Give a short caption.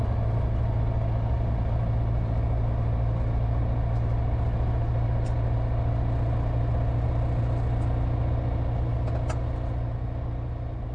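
Comco Ikarus C42 ultralight's engine and propeller running steadily at low taxi power, heard from the cockpit, with a few faint ticks.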